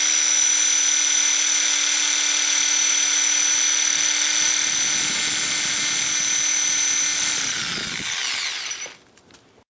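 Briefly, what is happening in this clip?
Electric drill running at a steady pitch, its twist bit grinding slowly into the edge of a cement board.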